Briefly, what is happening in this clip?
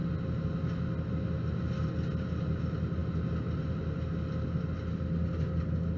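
Kubota R430 articulated wheel loader's diesel engine running loud and steady, a low drone with a thin steady whine over it.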